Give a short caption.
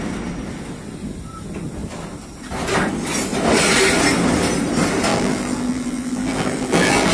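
Freight train of railway tank cars rolling past close by, steel wheels running on the rails. The noise swells and fades in three waves as the cars go by.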